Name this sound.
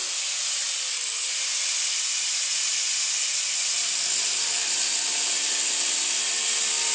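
angle grinder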